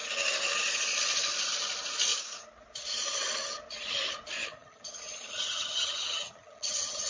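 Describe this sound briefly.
A turning tool cuts a spinning wood blank on a wood lathe, with the hiss and scrape of shavings tearing off. It comes as a run of short strokes with brief pauses.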